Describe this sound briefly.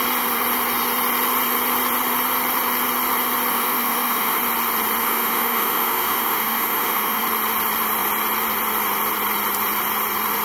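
Small handheld torch burning with a steady hiss and a low hum, melting sealing wax.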